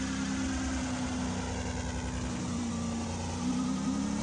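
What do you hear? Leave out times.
A 1966 Pontiac GTO's 389 V8 at a drag strip, revving and launching hard, its pitch rising as it pulls away, in several cut-together runs.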